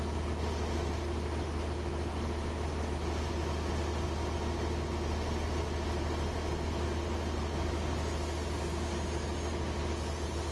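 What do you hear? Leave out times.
Log band-saw mill machinery running steadily with a loud low hum while a trembesi log is pushed into place on the carriage, not yet being cut.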